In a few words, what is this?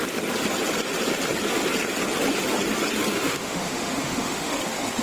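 stream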